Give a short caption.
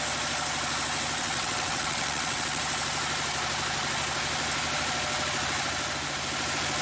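Band sawmill running steadily as its vertical blade cuts through a slab of white teak (gmelina) log: an even machine drone under a hiss from the cut.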